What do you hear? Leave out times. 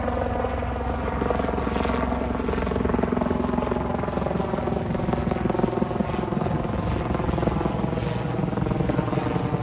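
Sikorsky S-76 helicopter flying overhead, its rotor and engines loud and steady throughout. The pitch sags slowly and rises again as it passes.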